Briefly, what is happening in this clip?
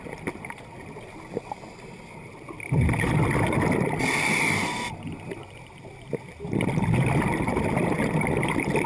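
Scuba diver breathing through a regulator underwater.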